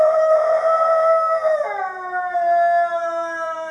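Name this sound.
wolf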